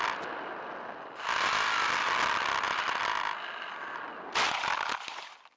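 Electric motor and rushing airflow of an Easystar RC plane, cutting in and out in three loud bursts, the middle one with a steady high whine; it cuts off suddenly near the end, leaving a faint hum.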